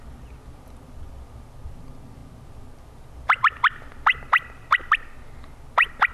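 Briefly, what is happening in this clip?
Hen turkey calling done on a mouth call: strings of short, sharp yelps and clucks in several bursts.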